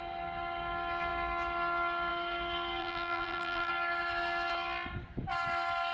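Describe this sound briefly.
Air horn of an approaching WAP-7 electric locomotive sounding long steady blasts.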